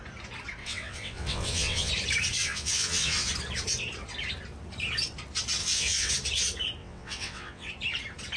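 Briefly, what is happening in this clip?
A flock of budgerigars chattering and chirping continuously, many birds calling over one another.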